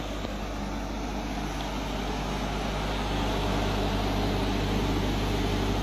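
The spark-ignition engine of a 15 kW biogas generator running steadily on biogas, a constant engine hum that gets somewhat louder about halfway through.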